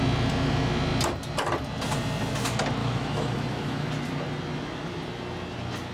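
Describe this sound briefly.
Steady hum and rushing of a passenger sleeping car's ventilation and machinery, growing louder as the car's end is neared.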